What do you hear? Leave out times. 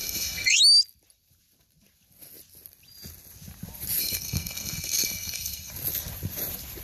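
A herd of cattle being driven by a herding dog: a steady scuffling of hooves over dry dirt and brush with many small knocks.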